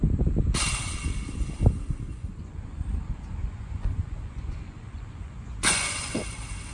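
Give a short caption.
Wind buffeting the phone's microphone in a steady low rumble.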